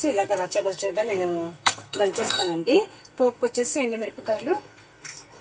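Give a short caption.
A thin stainless steel plate clinking and scraping as ingredients on it are handled and moved.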